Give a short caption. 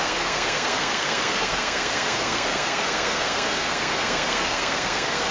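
Waterfall pouring and splashing down a steep rock face: a steady, loud rushing of water.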